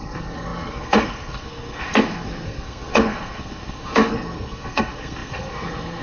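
Boxing gloves striking a heavy bag, six thuds about a second apart, the last two weaker. They are heard through a TV's speaker and re-recorded off the screen.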